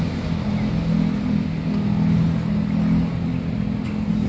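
A vehicle engine running steadily nearby, a low even hum, over the rustle and wind noise of a handheld phone on the move.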